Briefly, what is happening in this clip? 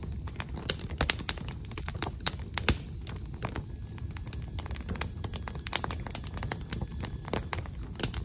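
Crackling wood fire: irregular snaps and pops of burning logs over a low steady rumble.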